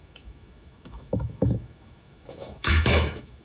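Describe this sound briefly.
Plastic lid of a microwave egg poacher being handled and lifted off: a couple of soft knocks.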